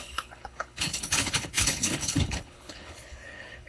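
Small hard parts clicking and rattling as a hand picks up a foam blocking piece from the workbench, in two short bursts about one second and two seconds in.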